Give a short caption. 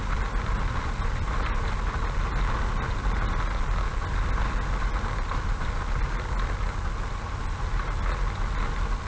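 Steady engine and tyre noise of a car driving slowly on an unpaved dirt road, heard from inside the cabin, with a few faint ticks.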